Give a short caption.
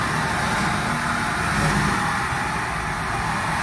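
Diesel engine of a tracked rice combine harvester running steadily as the machine crawls slowly forward on its tracks.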